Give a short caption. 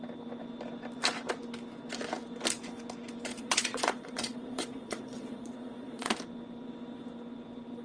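Irregular small metal clicks and taps as an outboard carburetor is taken apart by hand with tools, over a steady low hum.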